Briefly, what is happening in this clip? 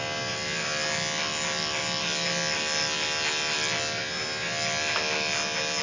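Electric dog clippers fitted with a #7 blade, running with a steady buzz while clipping the coat on a small dog's body.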